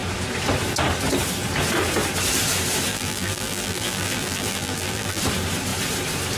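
A few knocks and clinks of kitchenware, the loudest about a second in, over a steady hiss of kitchen noise.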